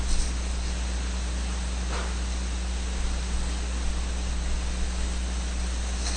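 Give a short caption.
A steady low hum and hiss, with a few faint clicks and light rustles of handling.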